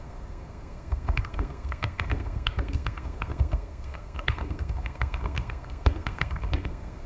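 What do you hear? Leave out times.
Typing on a Leopold FC660M mechanical keyboard fitted with Cherry MX Silent Red switches on the letter keys: a fast, steady run of damped, muted keystrokes.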